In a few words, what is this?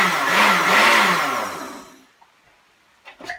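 blender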